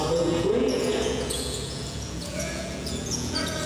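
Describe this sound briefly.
Basketball being dribbled and bouncing on a hard court in a hall, a series of short thuds, with players and spectators talking and calling out.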